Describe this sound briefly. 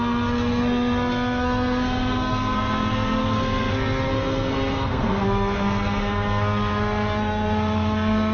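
Mazda RX-8's two-rotor 13B Renesis rotary engine, with a long-tube exhaust and Borla muffler, running at high revs and accelerating, its pitch climbing slowly.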